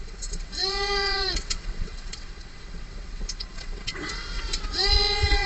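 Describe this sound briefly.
Sheep bleating.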